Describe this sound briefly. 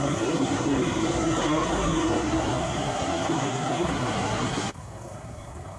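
Jet airliner engines running as the aircraft taxis close by: a loud, steady rush with a low hum.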